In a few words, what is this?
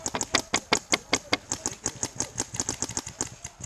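paintball marker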